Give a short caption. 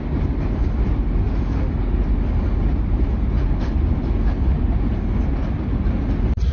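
Steady low rumble of wind buffeting the microphone outdoors.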